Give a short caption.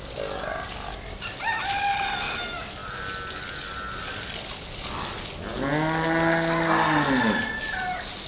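Water from a hose spraying and splashing steadily over buffaloes being bathed.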